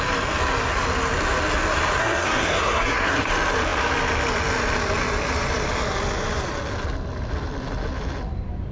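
Electric drive motor and gearbox of a WPL B16 scale RC truck whining steadily as it crawls along under load, towing a trailer heaped with cargo, with its tyres rolling over dirt. The higher hiss drops away about six and a half seconds in and the sound turns duller.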